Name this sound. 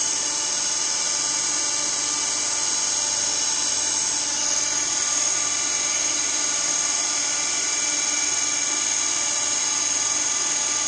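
grinder motor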